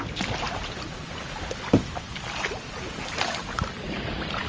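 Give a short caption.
Kayak being paddled.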